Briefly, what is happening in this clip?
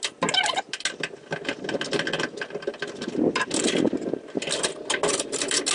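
Irregular light clicks, taps and rattles of hands working inside a metal solar power distribution panel, pressing grommets back into its knockout holes.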